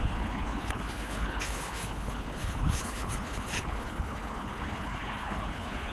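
Scratchy rubbing of something against the camera's microphone, a run of short strokes between about a half and three and a half seconds in, over a steady hiss and low fluttering rumble of wind on the microphone.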